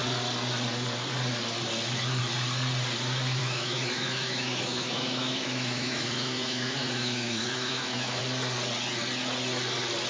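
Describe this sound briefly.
Plastering machine (G4) spraying thin plaster through a compressed-air spray gun onto a wall: a loud, steady hiss of air and plaster.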